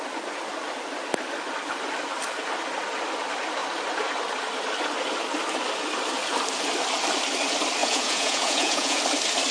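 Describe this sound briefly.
Water running over a canal lock's bywash weir and along its brick-lined outfall channel.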